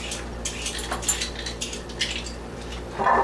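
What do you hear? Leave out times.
Kitchen clatter: scattered light clicks and knocks of dishes and utensils being handled.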